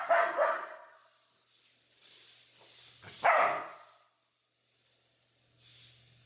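Aussiedoodle puppy barking in play: three quick barks about a third of half a second in, then a single bark about three and a half seconds in.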